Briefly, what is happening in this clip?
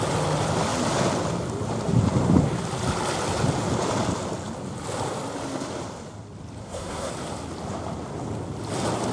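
Wind blowing across the microphone, with small waves washing against a rocky shore.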